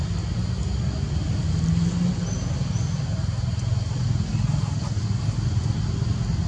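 A steady low rumble throughout, with one brief squeak from the baby macaque right at the start.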